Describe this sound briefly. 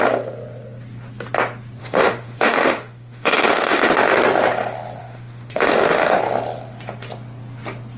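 Spring door stopper twanging again and again as a puppy swats and bites it. There are about half a dozen long, fading twangs and many short clicks and taps between them.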